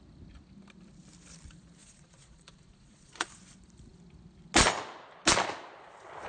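Winchester 101 over/under 12-gauge shotgun fired twice, both barrels in quick succession, the shots about three-quarters of a second apart. A click comes a little over a second before the first shot.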